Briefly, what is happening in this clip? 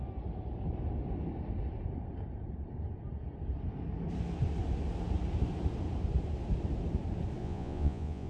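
Small waves breaking and washing up a sandy shore, with wind rumbling on the microphone.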